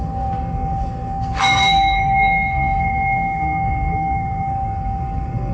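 A meditation bell struck once a little under one and a half seconds in, its clear tone ringing on and fading slowly, over a tone already ringing from an earlier strike. A single ring is the agreed signal that the meditation has started.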